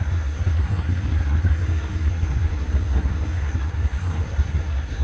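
Steady low rumble of the Delta II rocket climbing under power, heard from the ground, with two faint clicks right at the start.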